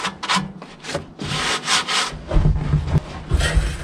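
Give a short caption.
Repeated hand brushing and scraping strokes on a band sawmill's frame and blade housing, clearing off snow, sawdust and ice.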